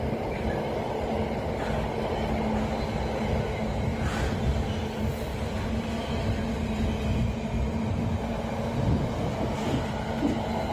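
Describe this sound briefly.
Freight train of open box wagons passing through a station.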